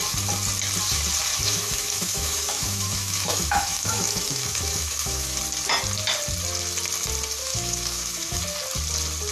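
Small shell-on prawns sizzling in hot olive oil in an enamelled pot while being stirred with a wooden spoon, a steady frying hiss broken by a few sharp clicks.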